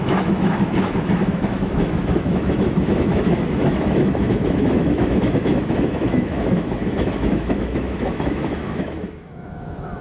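Steam-hauled passenger train of the C11 325 tank locomotive rolling past close by: a steady rumble with the wheels clattering irregularly over the rail joints. About nine seconds in it cuts off suddenly to a much quieter background with a faint steady tone.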